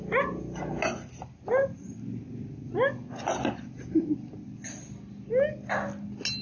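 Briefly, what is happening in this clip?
Baby macaque giving about nine short, high squeaking calls, each rising and falling in pitch, while it reaches for a milk bottle being filled: begging for food. A few light clicks sound between the calls.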